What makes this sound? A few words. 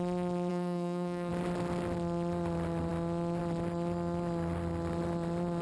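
quadcopter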